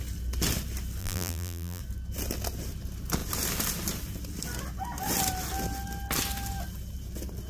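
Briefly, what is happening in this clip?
Hand sickle chopping and hacking through dry brush and stalks, giving irregular sharp cuts and crackling.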